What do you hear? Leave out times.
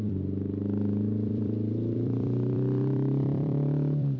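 Ford Mustang engine pulling hard under acceleration.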